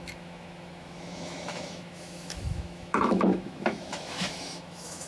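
Small metal clicks and handling noise of a carburetor and screwdriver being worked by hand on a workbench, with a loud clatter about three seconds in and a few lighter clinks after. A steady low hum runs underneath.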